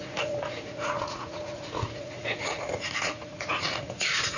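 Pages of a large glossy book being lifted and turned: soft paper rustles and slides, busier near the end. A faint lingering grandfather clock chime tone dies away in the first few seconds.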